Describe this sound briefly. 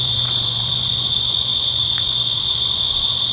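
Steady chorus of crickets, a continuous high-pitched trill that never breaks, with a faint low hum underneath.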